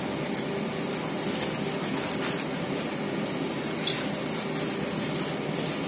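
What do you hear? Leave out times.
Plastic crinkling and rustling as a bubble-wrapped phone box is drawn out of a plastic courier bag and handled, with scattered sharper crackles over a steady room hiss.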